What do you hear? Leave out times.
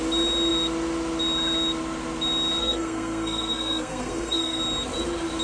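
XCMG XE490DK 50-ton excavator running as it works its boom and bucket.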